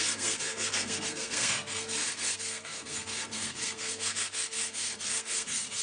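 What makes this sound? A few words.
gas torch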